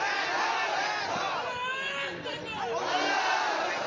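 A man's voice, amplified through a loudspeaker, shouting in long, rising and falling sung phrases in the impassioned style of a waz sermon, with the sound of a crowd.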